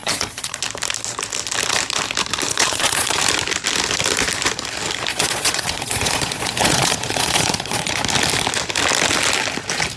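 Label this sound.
packaging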